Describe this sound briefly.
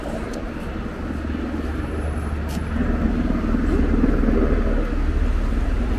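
Street traffic on a town quayside: a bus engine runs and passes close by, with other vehicles and the voices of people walking past.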